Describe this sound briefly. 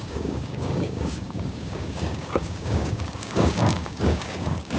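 A buffalo (bison) sniffing and eating in tall grass.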